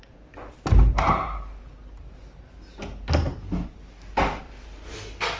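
Door of a Rommer Nautilus front-loading washing machine being opened: a sharp thunk about a second in, then a few softer knocks and clicks.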